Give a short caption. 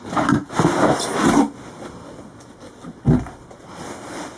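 A cardboard model box and its foam packaging being opened by hand: scraping, sliding and rustling of cardboard, with scattered soft knocks.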